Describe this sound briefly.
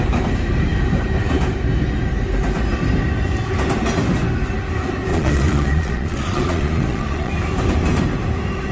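Double-stack intermodal container well cars rolling past at close range: a steady, loud rumble of steel wheels on rail with a running clatter of clicks as the wheels cross rail joints.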